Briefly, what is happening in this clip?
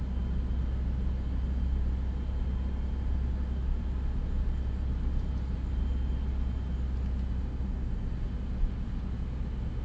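Car driving along a road: a steady low rumble of engine and tyre noise.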